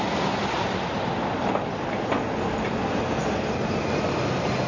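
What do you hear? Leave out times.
City street traffic ambience: a steady wash of passing cars, taxis and trucks.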